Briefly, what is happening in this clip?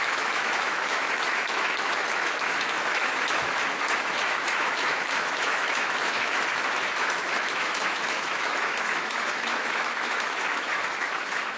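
Audience applauding steadily.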